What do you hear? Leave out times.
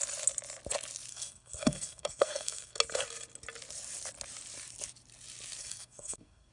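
Hands squeezing and kneading crumbly glutinous rice flour dough in a stainless steel bowl: irregular crunching and crackling of the dry flour lumps, with sharp clicks where fingers and dough hit the metal.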